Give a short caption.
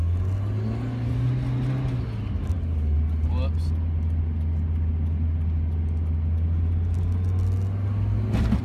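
A vehicle's engine heard from inside the cabin as it accelerates.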